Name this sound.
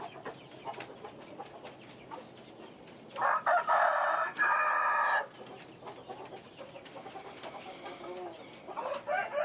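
rooster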